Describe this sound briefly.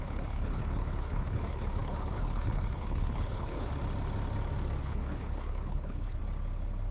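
2000 Chevrolet rollback truck's engine idling steadily, its low even hum unchanged throughout.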